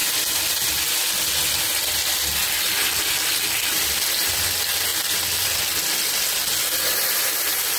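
Marinated fish pieces sizzling steadily in shallow oil in a flat non-stick pan as more pieces are laid in.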